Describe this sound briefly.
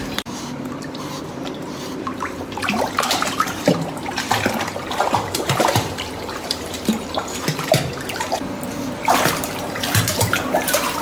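Water splashing and dripping in irregular bursts as a small dog paddles in a hydrotherapy pool, with a steady low hum underneath.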